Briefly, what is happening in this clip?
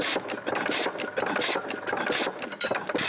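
A 1.5 hp Sattley hit-and-miss gas engine running in a short burst.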